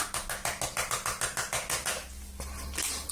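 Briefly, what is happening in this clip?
A container of sweet paprika being sprinkled over the bowl.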